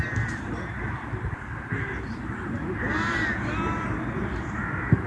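Crows cawing several times, each a harsh call of about half a second, over a steady low rumble. A single sharp knock comes near the end.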